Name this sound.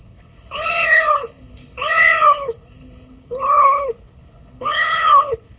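cat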